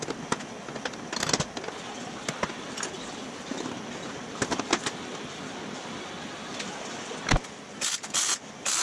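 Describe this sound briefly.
TIG torch tack-welding aluminum body panels.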